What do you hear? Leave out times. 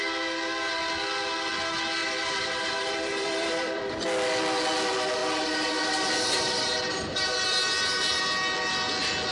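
EMD GP-series ('Geep') diesel freight locomotive's multi-chime air horn sounding long blasts for a grade crossing as it approaches, with short breaks between them. The horn keeps blowing as the locomotive passes close by, joined by the rumble and rattle of the train going past.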